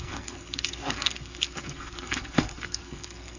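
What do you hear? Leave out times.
Fried cherry hand pies in vegetable oil in a cast-iron skillet, the oil sizzling and crackling steadily. A few sharp taps of a spatula against the pan as the pies are turned and lifted.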